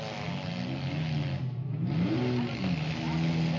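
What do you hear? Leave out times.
Engines of small demolition-derby cars running and revving, their pitch rising and falling as the cars push and manoeuvre, over a steady wash of background noise.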